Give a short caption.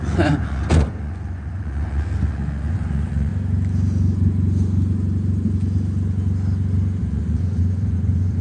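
Car engine idling steadily, heard from inside the car, a low even hum.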